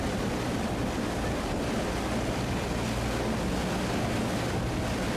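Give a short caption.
A boat's engine running at a steady low hum under a constant rush of water and wind.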